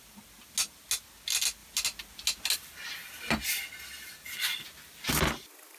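Clicks and light knocks of an axe and tools being handled on a wooden workbench, with a louder knock about three seconds in and the loudest, double knock about five seconds in, as the axe is set down.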